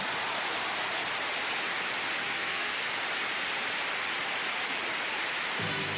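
Theatre audience applauding, a dense, steady clatter of clapping. The orchestra's last chord dies away at the start, and the orchestra starts playing again under the applause about five and a half seconds in.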